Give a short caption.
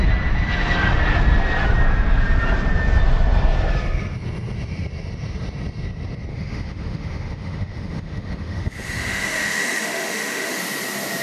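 Jet fighter engines whining at taxi power, several steady high tones over a hiss, from F-15E Strike Eagles.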